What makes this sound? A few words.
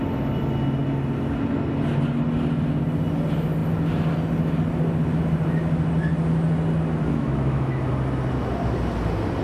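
freight train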